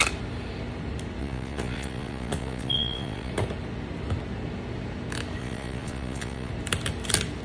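Scattered plastic clicks and taps as hands grip and work the plastic top of a facial steamer, with a cluster of louder clicks near the end and a brief high squeak about two and a half seconds in.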